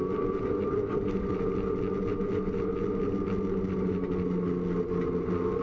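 Snowmobile running at a steady speed, its engine drone holding even with a thin high whine that drifts slightly up and down in pitch.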